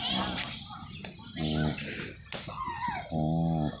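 Two short, low calls from the cattle, a crossbred Holstein-Friesian cow and her just-born calf, about a second and a half apart, the second a little longer. Faint bird chirps near the start.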